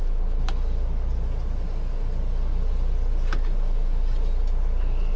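A steady low mechanical hum, with a few faint sharp clicks of a knife blade touching a plate as a tomato is sliced.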